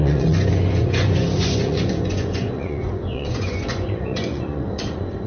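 Kitchen knife cutting a green pepper held in the hand: a string of short cuts at irregular intervals.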